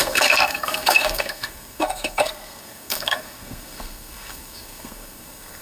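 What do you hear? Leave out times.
Irregular clatter and clicks of small objects being handled, in short bursts with quiet gaps.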